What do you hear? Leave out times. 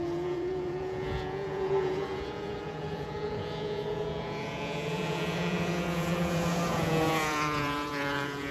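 Several micro sprint race cars' engines running at speed around a dirt oval.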